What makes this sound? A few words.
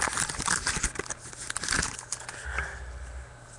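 card pack wrapper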